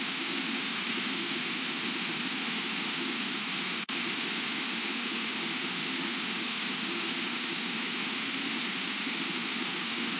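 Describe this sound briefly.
Brooks Falls' water rushing steadily over the falls, an unbroken wash of noise.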